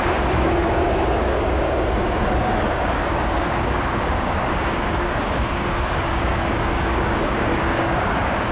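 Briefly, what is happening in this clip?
Boeing 747-8's four GEnx-2B turbofan engines running as the jet moves along the runway: a steady jet roar with a faint whine that sinks slowly in pitch.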